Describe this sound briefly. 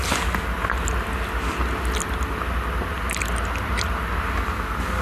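Steyr 9094 tractor working steadily under load while pulling a plough, a low rumble heard from a distance.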